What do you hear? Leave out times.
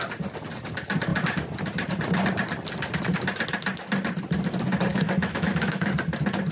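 Two stone mortars and pestles pounding herbs and chillies into curry paste: fast, irregular knocks of stone on stone, from two pestles going at once.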